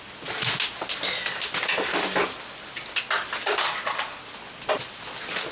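A series of irregular knocks, clicks and rustles, things being bumped and handled in a small room during a mishap.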